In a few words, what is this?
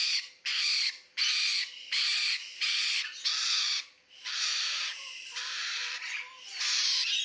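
lorikeet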